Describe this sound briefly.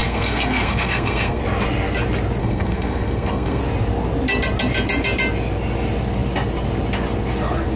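Metal spoon stirring and scraping in a cast iron skillet of bubbling butter, brown sugar and pineapple.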